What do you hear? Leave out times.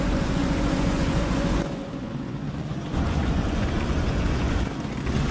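Boat under way: engine running, mixed with loud rushing wind and water noise. The level drops and comes back abruptly several times.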